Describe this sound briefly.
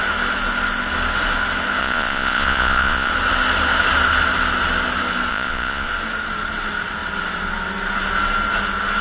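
Snowmobile engine running steadily while riding along a trail.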